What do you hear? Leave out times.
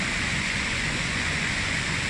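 Tiered waterfall spilling over rock ledges into a stream: a steady, unbroken rush of falling water.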